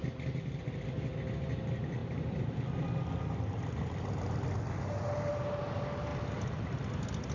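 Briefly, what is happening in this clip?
Classic cars driving past one after another, engines and exhausts running with a steady rumble.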